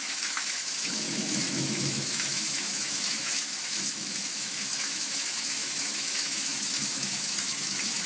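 Heavy rain pouring down onto a garden and a patio under standing water, a dense, steady hiss of drops. A low rumble joins in about a second in and carries on.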